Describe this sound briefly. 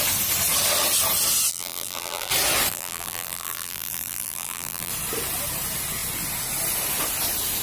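High-pressure water jet from a pressure washer hitting a car's alloy wheel, tyre and wheel arch: a steady hiss of spray.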